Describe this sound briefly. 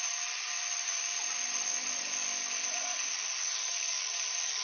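Angle grinder fitted with a chainsaw bar adapter running flat out as its chain saws through a log: a steady, high-pitched motor whine over the rasp of the chain in wood.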